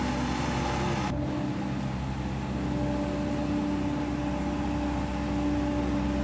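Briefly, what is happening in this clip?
Mudd-Ox XL amphibious eight-wheel ATV's engine running as the machine drives.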